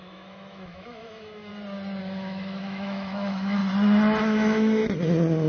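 Rally car engine held at high revs, growing steadily louder as the car approaches and loudest about four seconds in. A little after five seconds the engine note drops sharply.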